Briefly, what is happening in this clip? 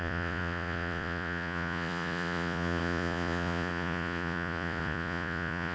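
Sky Hawk 66cc two-stroke motorized-bicycle engine running while riding, its engine speed rising and falling a few times.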